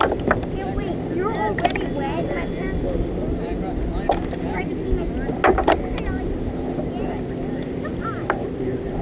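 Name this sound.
kayak paddling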